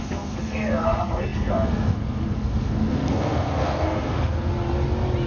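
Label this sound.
race car engine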